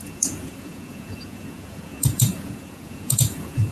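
A few small sharp clicks: a single one early, then two close pairs about two and a quarter and three and a third seconds in, and one more near the end. Between them is quiet room tone with a faint steady high whine.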